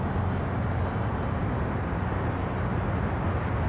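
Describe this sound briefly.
Goodyear blimp's engines and propellers running steadily as the airship hovers low to land.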